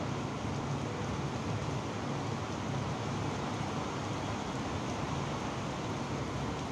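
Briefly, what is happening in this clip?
Steady rain falling, an even wash of noise with no break.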